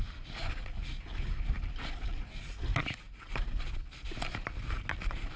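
Boots crunching through snow as a hiker walks with trekking poles, over a low rumble of wind on the microphone. In the second half come about four sharp clicks or knocks.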